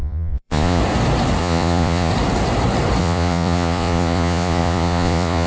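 Steady rain hiss through an open window, starting after a brief dropout about half a second in.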